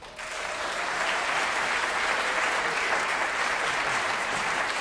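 Audience applauding at the end of a performance. It breaks out just after the start and builds to a steady level within about a second.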